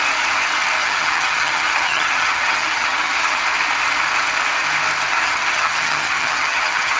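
Large arena audience applauding, a dense, steady clatter of clapping heard off a television broadcast.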